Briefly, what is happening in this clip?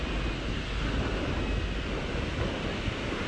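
Ocean surf breaking and washing up the shore in a steady rush, with wind buffeting the microphone in a low rumble.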